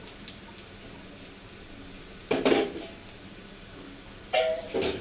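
Chopped onions frying in mustard oil in a wok, with a low steady sizzle. Louder clattering knocks of kitchen utensils and containers come about two and a half seconds in and again near the end.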